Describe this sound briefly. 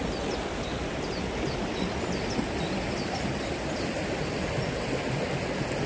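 River Whiteadder flowing over shallow rapids.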